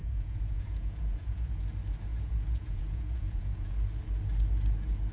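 A loud, steady deep rumble with a faint hum above it and a few faint ticks.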